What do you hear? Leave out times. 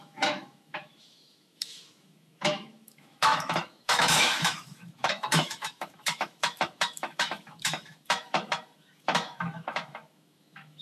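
Kitchen utensils stirring and scraping: a silicone spatula working through thick melted chocolate in a saucepan, and a wooden spoon stirring in a small glass jug, giving an irregular run of short scrapes, taps and clinks.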